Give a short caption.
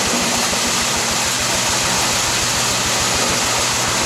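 Corn husker-sheller running, its drum spinning alongside a small tractor engine that is running steadily with a fast, even low chug.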